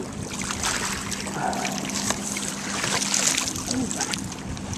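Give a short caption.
A hooked striped bass splashing at the surface beside a boat as it is netted, over a steady low hum from the boat's motor.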